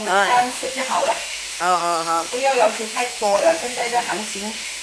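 A woman talking over the steady sizzle of a pomfret pan-frying in hot oil.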